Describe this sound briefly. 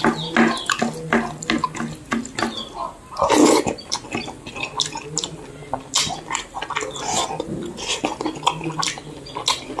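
Close-miked eating by hand: wet chewing and mouth smacks of rice with dal curry, in quick irregular clicks.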